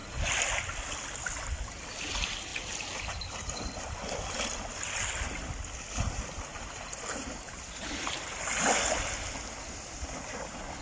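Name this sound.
waves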